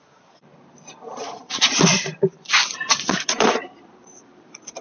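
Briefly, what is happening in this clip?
A walking cane striking a plastic traffic cone.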